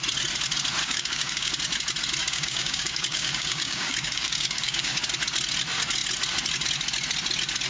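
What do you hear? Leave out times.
North American SNJ-5's Pratt & Whitney R-1340 nine-cylinder radial engine running steadily on the ground during its warm-up, propeller turning.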